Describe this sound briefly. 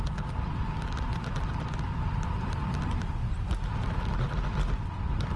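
Wind rushing over an action camera's microphone on a racing bicycle at speed, with road and tyre rumble underneath and a few scattered clicks.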